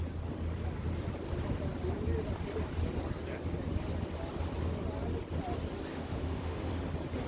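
Lake Como passenger ferry under way: a steady low engine hum under rushing water along the hull, with wind buffeting the microphone.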